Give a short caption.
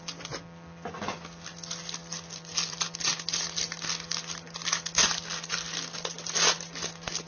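Trading cards and their pack wrappers being handled on a table.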